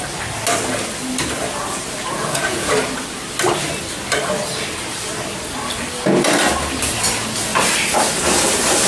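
Metal ladle clinking and scraping against an aluminium pot in short sharp ticks as the pot is stirred, with one louder clunk a little past halfway. Near the end a steady high sizzle of frying takes over.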